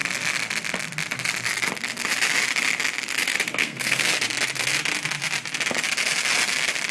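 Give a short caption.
Fountain firework spraying sparks.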